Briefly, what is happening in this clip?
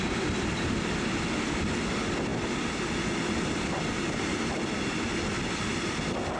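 Container freight train's wagons rolling past on the adjacent track: loud, steady noise of steel wheels running on the rails.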